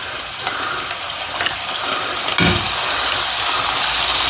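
Strips of namak para dough deep-frying in hot oil: a sizzle that starts faint and builds, growing steadily louder through the second half as more strips go in. A single sharp tap about halfway through.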